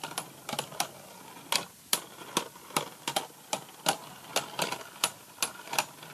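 Two Beyblade Burst spinning tops grinding against each other in a plastic stadium: a run of sharp plastic clicks, about three a second. This is the left-spinning Drain Fafnir in opposite-spin contact with the other top, absorbing its spin.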